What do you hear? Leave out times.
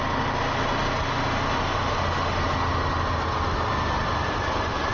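Honda CBR500R's parallel-twin engine running steadily at city speed, heard close up from the tank along with rushing wind noise. Its note rises and falls gently with the throttle.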